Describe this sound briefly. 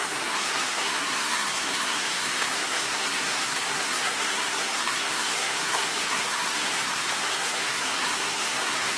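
Steady rush of flowing water from a stream or small waterfall: an even, unbroken hiss.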